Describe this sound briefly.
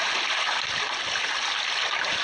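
Water rushing and splashing along the hulls of a sailing double canoe under way, a steady hiss with small crackles.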